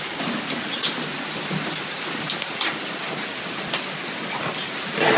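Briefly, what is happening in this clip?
Rain falling, with irregular sharp drips ticking on hard surfaces.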